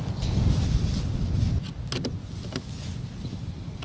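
A low rumble for about two seconds, then two short light clicks as the tool case is handled at the down-tube storage compartment of a carbon mountain-bike frame.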